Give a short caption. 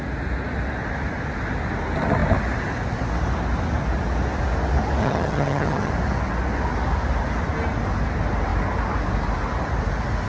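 Steady road traffic noise, a continuous low rumble with no distinct vehicles.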